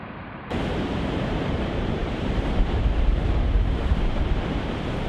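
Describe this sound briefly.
Heavy storm surf crashing and churning against a rocky shore, with strong wind buffeting the microphone.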